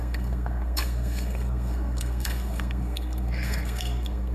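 Scattered light clicks and taps of plastic cups and a squeeze bottle being handled as yogurt and chocolate syrup go into blender cups, with a short soft squelch about three and a half seconds in. A steady low hum runs underneath.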